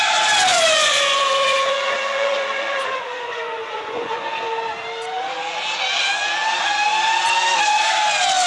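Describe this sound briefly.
Formula 1 V10 engine running at high revs.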